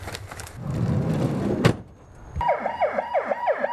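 An ambulance siren starts about two and a half seconds in with a fast yelp: falling sweeps, about four a second. Before it there is a low rumble with a few sharp knocks.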